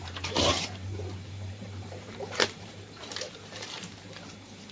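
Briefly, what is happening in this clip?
Hands handling small objects.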